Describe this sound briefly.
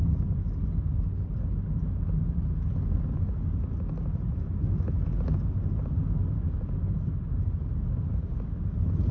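A car driving along steadily: a continuous low rumble of engine and road noise.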